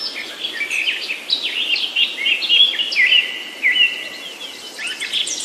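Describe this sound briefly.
Birds singing.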